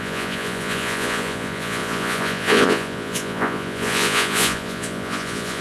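A paper towel is torn off the roll with a sudden short double rip about two and a half seconds in, followed by a few light clicks and softer paper rustling.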